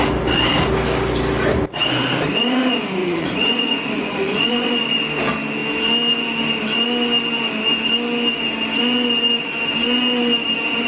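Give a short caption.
Kitchen clatter.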